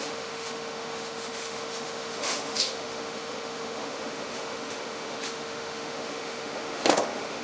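A steady machine hum with a faint steady tone, broken by a few sharp clicks and knocks, the loudest near the end.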